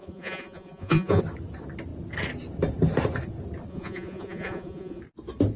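Rice being served onto a stainless steel plate: a few sharp taps and clatters against the steel, about half a second in and again around two and a half seconds in, with a softer knock near the end.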